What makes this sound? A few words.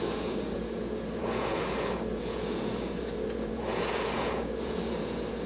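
breathing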